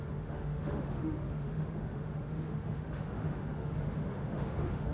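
ER2 electric multiple unit running, heard from inside a passenger car: a steady low hum over the continuous rumble of the wheels on the rails, with a couple of faint knocks.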